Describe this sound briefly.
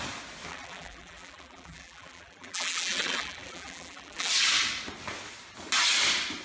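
Nylon pneumatic cloth ripped by hand into strips along the length of the fabric.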